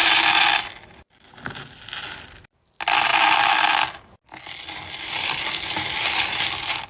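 Hard wax beads pouring from a metal scoop into the empty stainless steel pot of a wax warmer, rattling against the metal. There are two pours of about a second each, then a longer, quieter stretch of rattling.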